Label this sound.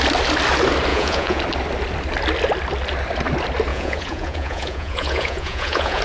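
waves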